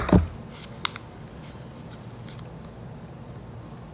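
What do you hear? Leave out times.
A few light clicks and taps from handling a small pressed-highlighter compact and its packaging.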